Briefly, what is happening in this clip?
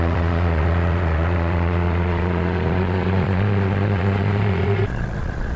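Paramotor engine and propeller running steadily in flight, with wind rushing over the microphone.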